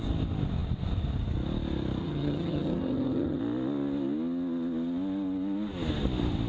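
Dirt bike engine under way, its pitch climbing steadily for a few seconds and then dropping sharply about five and a half seconds in, with a brief dip in the engine note just after the start.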